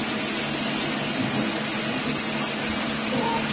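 Steady hiss of water running from a bathtub tap.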